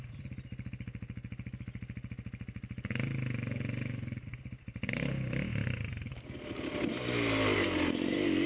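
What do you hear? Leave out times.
Dirt bike engine on a steep rocky track.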